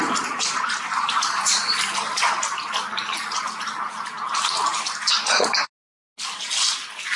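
Close crackling and clicking from a plastic bag of rambutans being rummaged and fruit being handled and torn. The sound cuts out completely for about half a second a little past the middle.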